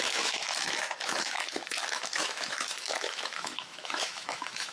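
Plastic bag of roasted sesame seeds crinkling as it is handled, densest in the first couple of seconds, then thinning to scattered crackles.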